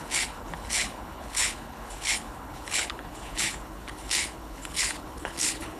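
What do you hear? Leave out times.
A Maine Coon cat licking with her head inside a plastic cone collar.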